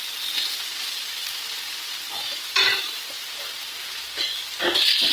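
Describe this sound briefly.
A spatula scrapes and knocks against a non-stick frying pan in short strokes as chopped onion, tomato, green chilli and ginger are stirred in oil.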